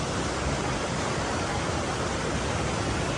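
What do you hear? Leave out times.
Fast, turbulent mountain river rushing over rocks in white-water rapids: a steady, unbroken noise of water.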